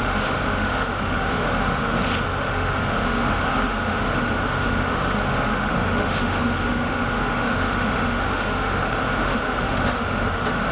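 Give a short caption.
Concrete-pour machinery running steadily: a continuous engine drone with a steady high whine over it, and a few faint knocks.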